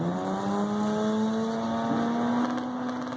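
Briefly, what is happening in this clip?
Drag race car engines at full throttle as cars accelerate down the strip.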